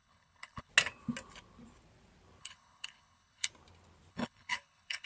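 About a dozen sharp metallic clicks at uneven intervals from a torque wrench being worked on a quarter-inch bolt anchored in a concrete block wall, the loudest about half a second in.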